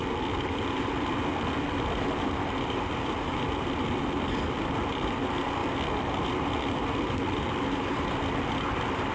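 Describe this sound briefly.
Steady rushing noise of riding a bicycle: wind on the microphone and tyres on the road.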